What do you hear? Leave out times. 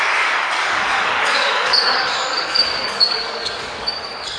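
Basketball game in a gym: a ball bouncing on the hardwood floor and short high squeaks of sneakers, over a loud hall din that slowly dies down.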